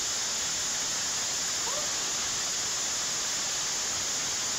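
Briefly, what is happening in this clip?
Heavy hail falling without a break and piling up on the ground and on a house, a loud, steady hiss.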